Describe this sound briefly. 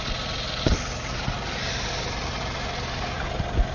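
Kia Morning's Kappa DOHC gasoline engine idling steadily, heard with the hood open.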